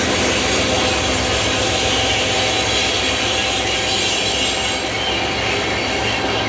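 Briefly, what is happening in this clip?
Loaded coal cars of a long freight train rolling past: steel wheels running on the rail with a steady squeal and some clicks over rail joints.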